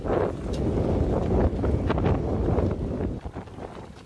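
Storm-force gusty wind buffeting the microphone: a loud low rumble that swells and eases, dropping off near the end.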